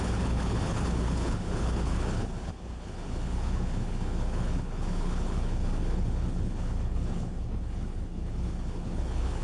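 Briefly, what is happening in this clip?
Wind buffeting the microphone on a moving ferry, gusting and easing a few times, over the steady low drone of the ship's engines and the rush of sea water.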